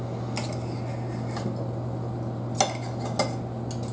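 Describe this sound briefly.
Steak knife and fork clinking and scraping against a metal platter while cutting a rib eye steak, in a handful of scattered sharp clicks over a steady low hum.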